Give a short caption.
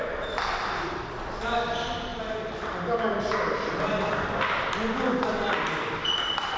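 Table tennis balls clicking irregularly on bats and tables throughout, over people talking.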